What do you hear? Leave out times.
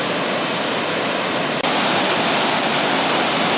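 Tiered travertine waterfall: a steady rush of water falling over many cascades.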